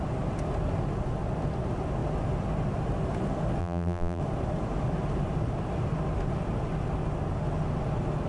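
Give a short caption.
Steady low drone of a car cruising at highway speed, heard from inside the cabin: engine and tyre road noise with no changes.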